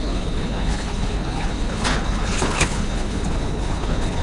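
Cardboard pizza box being pulled out of a pizza vending machine's delivery slot, with two short sharp scrapes about one and a half and two and a half seconds in, over a steady low rumble of machine or room noise.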